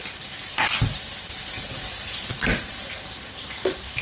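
Two sharp knocks, a little under two seconds apart, as a plastic mustard squeeze bottle is handled and set against the countertop, over a steady faint sizzle of fish frying in oil.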